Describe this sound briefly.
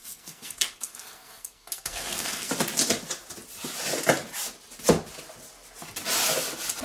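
A large cardboard box being handled and opened by hand.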